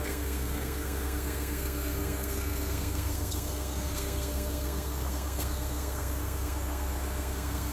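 Tadano ATF 100G-4 mobile crane's diesel engine running steadily while it holds and swings a suspended catamaran, a low, even hum with a few faint ticks.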